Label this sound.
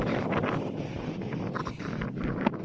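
wind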